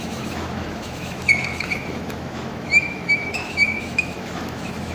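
Felt-tip marker squeaking against a whiteboard as words are written, in about six short squeaks starting about one and a half seconds in, over a faint low room hum.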